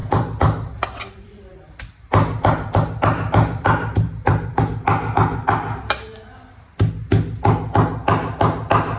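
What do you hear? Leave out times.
Meat cleaver chopping raw pork on a wooden cutting board, mincing it by hand.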